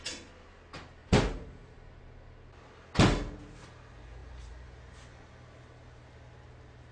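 Built-in wall oven's door banging shut with a sharp clunk about one and a half seconds in, and again a couple of seconds later, with lighter clicks and knocks of the dish and rack around them. A steady low hum runs underneath.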